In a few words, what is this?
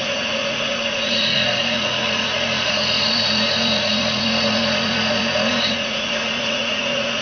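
tool grinder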